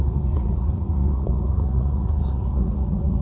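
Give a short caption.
Steady low rumble of a road vehicle in motion.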